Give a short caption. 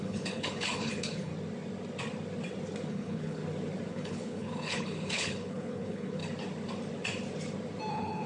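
Metal ladles and a skimmer clinking and scraping now and then against large steel stockpots as the food is stirred, over a steady low hum.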